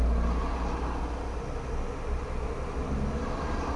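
Steady low rumble of a car idling while stopped in traffic, heard from inside the cabin.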